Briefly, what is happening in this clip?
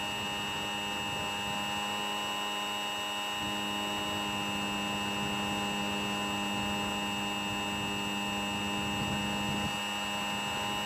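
Bixler 3 RC plane's electric brushless motor and propeller whining steadily in flight, with wind noise over the airframe.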